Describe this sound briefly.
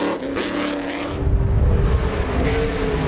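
Lola T70 Mk3B race cars with 5-litre Chevrolet V8 engines passing at racing speed one after another, each engine note rising and falling as the car comes by and goes away, with gear changes between sweeps.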